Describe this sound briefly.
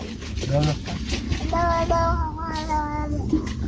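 A small child's voice holding two long, steady sung notes.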